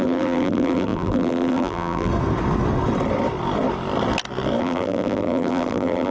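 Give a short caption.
Kawasaki KDX220 two-stroke single-cylinder dirt bike engine being ridden on a sandy trail, its revs rising and falling over and over with the throttle.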